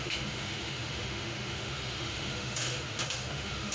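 Diced beetroot and potatoes sizzling on high flame in a stainless steel kadhai, with a few short scrapes of a metal spatula against the pan: one just after the start and a quick cluster of four near the end.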